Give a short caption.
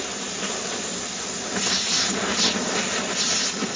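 Steady hiss of an oxy-fuel torch flame heating a cast exhaust manifold around a broken stainless bolt, to loosen it for removal.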